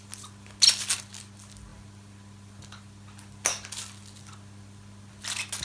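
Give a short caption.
Scattered short rustles and light knocks.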